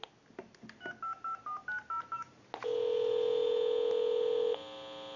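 Touch-tone (DTMF) dialer keying a quick string of digits down a telephone line, heard through a line amplifier over a low steady hum. The dial tone cuts off just before the digits, a click follows them, and then a steady ringback tone sounds for about two seconds as the call to the number goes through.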